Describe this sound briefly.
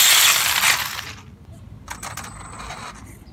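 Brushless-motor RC snowmobile converted to wheels, driving on concrete: its drivetrain and running gear make a rattling, gritty rush in bursts that start and stop with the throttle.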